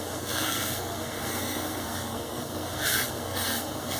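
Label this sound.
safety razor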